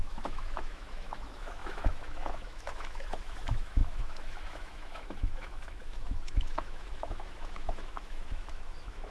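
Water splashing and slapping around a small boat, with irregular knocks and clicks against the hull.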